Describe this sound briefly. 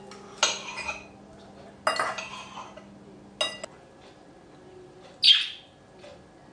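Metal fork and knife clinking and scraping against a ceramic bowl during eating: a handful of separate clinks and short scrapes.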